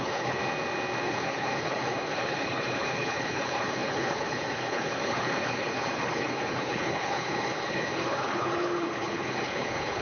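Stationary vertical-auger feed mixer (BvL V-Mix Plus) running, its auger churning silage, with a steady mechanical hum and a whine. It fades down near the end.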